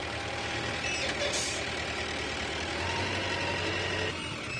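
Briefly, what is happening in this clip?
Diesel engine of a small wheel loader running.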